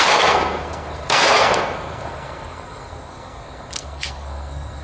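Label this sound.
pistol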